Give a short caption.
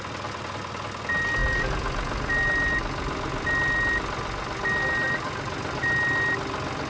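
Steady engine sound of a DIY mini model tractor running.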